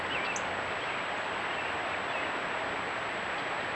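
Steady hiss of a trail camera's microphone with outdoor ambience and a faint high steady whine, broken by a single sharp click just after the start.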